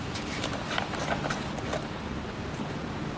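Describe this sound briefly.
A few light clicks and taps from hands handling the can fixture on top of a solder paste mixer that is switched off, over faint room noise.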